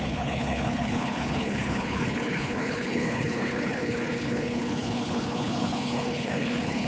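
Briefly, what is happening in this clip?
Case road roller's diesel engine running steadily.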